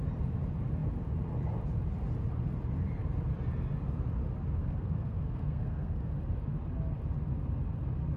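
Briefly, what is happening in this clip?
Steady low rumble of an E4 series double-deck Shinkansen running along the line, heard from inside the upper-deck cabin.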